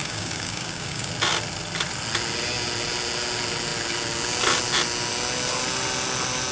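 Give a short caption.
Nitro glow engine of a radio-controlled model plane running at low throttle while taxiing, its pitch stepping up and down a few times.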